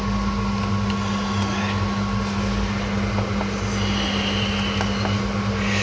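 A steady low electrical hum runs throughout, with a few faint clicks and a short rustle as the battery tester's clamps are fitted onto the battery terminals.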